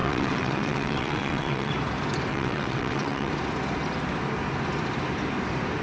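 Siemens electric suburban train approaching at low speed, a steady low rumble mixed with road traffic noise.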